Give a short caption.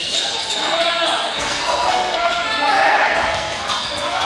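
Indoor basketball game in a large gym: many overlapping voices of players and spectators calling out, mixed with a basketball bouncing on the hardwood court.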